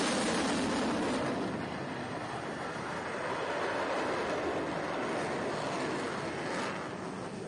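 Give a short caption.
F-16 fighter jet flying a display overhead, its engine roar loud throughout.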